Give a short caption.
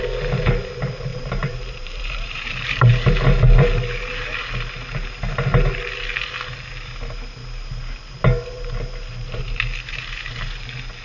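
Bicycle riding on a gravel trail, heard through a bike-mounted action camera.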